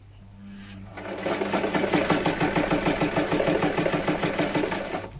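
Vintage Brother electric sewing machine starting with a brief motor hum, then stitching at a steady speed with a rapid, even mechanical ticking for about four seconds before stopping.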